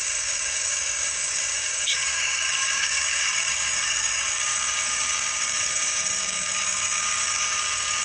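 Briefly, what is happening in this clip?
An XL Systems N scale sound decoder plays a GE diesel prime-mover sound through its tiny speaker: a steady, thin engine drone with no bass.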